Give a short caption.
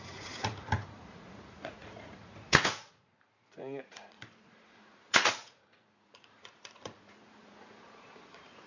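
Pneumatic nail gun firing nails into pressure-treated wood boards.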